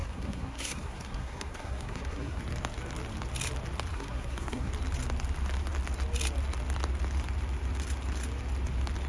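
A locomotive moving slowly past in a parade: a low rumble that grows louder about halfway through, over a crackly background, with a short sharp click about every three seconds.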